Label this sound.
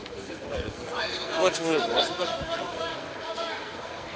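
voices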